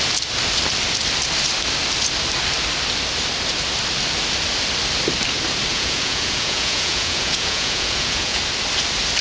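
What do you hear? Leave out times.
A steady, even hiss like rain or rushing water runs through.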